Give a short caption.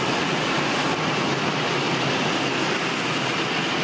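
KC-135 Stratotanker's turbofan engine spooling up on start.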